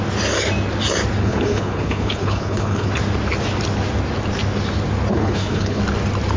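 Ramen noodles slurped loudly twice in quick succession, with a third shorter slurp past the middle, and wet chewing clicks in between. A steady low hum runs underneath.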